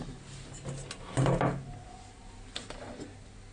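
Handling noise from multimeter test leads and wiring being moved about on a workbench: a few light clicks and one louder knock about a second in.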